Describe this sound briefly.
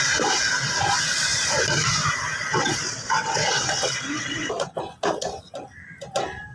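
Chopped spinach and potato sizzling in an aluminium pot over a gas burner while a metal spoon stirs.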